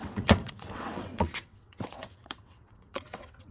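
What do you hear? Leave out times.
Hands rummaging through a desk drawer: rustling of paper and small objects clicking and knocking against each other.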